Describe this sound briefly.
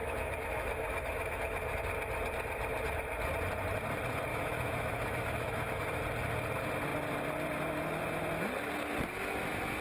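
Big-block Ford V8 in a front-engine-mounted dragster running loudly at a low, steady idle, heard close up from the car itself.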